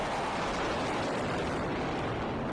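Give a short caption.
Sukhoi Su-30MKI jet fighters flying past overhead in formation, a loud steady jet roar.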